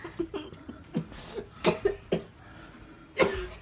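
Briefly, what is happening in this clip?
Children stifling their laughter: a run of short, breathy bursts of suppressed giggling.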